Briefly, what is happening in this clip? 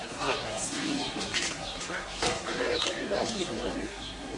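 Many children's voices chattering and calling out across an open football pitch, with several sharp thuds of footballs being kicked.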